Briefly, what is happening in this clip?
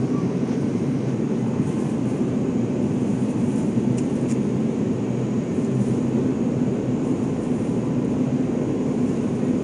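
Steady low hum and rush of supermarket background noise, the running of the store's ventilation and display-case machinery, with a few faint clicks.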